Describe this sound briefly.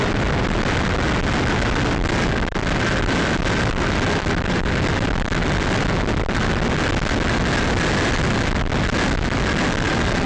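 Vehicle driving at highway speed, recorded from inside by a dashcam: loud, steady wind and road noise.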